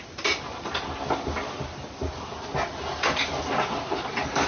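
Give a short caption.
Kaleido hot foil and die-cutting machine being hand-cranked, a plate sandwich feeding through its rollers.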